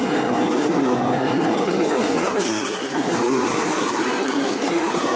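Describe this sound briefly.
Late model stock cars racing around a short-track oval, the engines of the leading pack running together in a loud, steady drone that swells and eases slightly as they pass.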